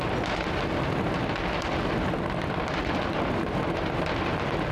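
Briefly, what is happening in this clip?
Aerial firework shells bursting in a dense, unbroken barrage: a continuous low rumble with many sharp cracks and bangs throughout.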